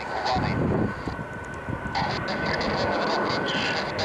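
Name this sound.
jet aircraft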